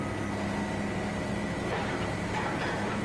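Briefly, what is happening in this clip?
Hydraulic excavator's diesel engine running steadily, with a steady high whine, while its demolition attachment tears into the building.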